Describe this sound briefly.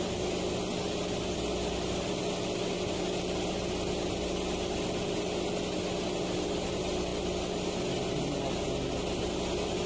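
A steady machine hum with an even hiss, unchanging throughout.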